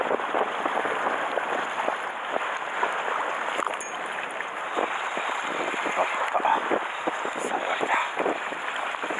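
Choppy sea water sloshing and splashing against the shore rocks in a continuous wash of irregular small splashes, with wind buffeting the microphone.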